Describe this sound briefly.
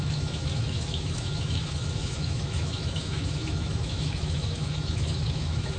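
Steady roar of a restaurant gas wok range and its extraction.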